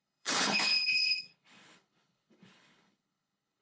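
A CO2 pistol fires once, a loud sharp shot about half a second in. About a quarter second later the ballistic chronograph gives a steady high beep lasting just under a second as it registers the shot. A couple of faint short handling noises follow.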